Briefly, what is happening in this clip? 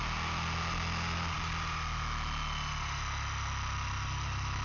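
Onboard sound of a motorcycle at speed on a race track, the engine running steadily under load. Wind rushes over a camera mounted low by the front wheel, and the engine note drifts slightly up and down.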